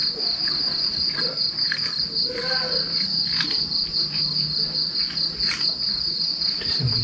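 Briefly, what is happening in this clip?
Night crickets chirring in a continuous high-pitched trill that does not let up.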